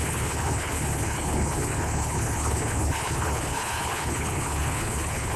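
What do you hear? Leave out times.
A heavy engine idling steadily, a low even hum that does not change.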